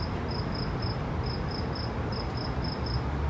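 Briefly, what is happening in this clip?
An insect chirps in short, high, evenly pulsed trills of several beats each over a steady low rumble.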